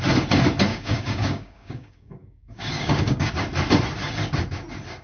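Cordless drill spinning a hole saw against the bus's ceiling and metal roof to cut the stove pipe hole, in two long runs with a pause of about a second between them; the cut is nearly through but stubborn.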